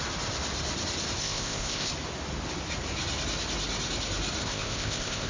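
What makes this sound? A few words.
drawing on paper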